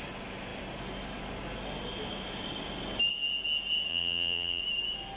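Inside a BTS Skytrain car: a steady rumble and hiss of the train. About two and a half seconds in, the rumble drops and a single high steady tone sounds for about two seconds.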